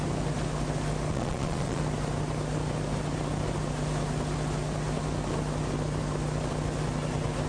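Steady low hum under an even hiss, like a motor or electrical equipment running.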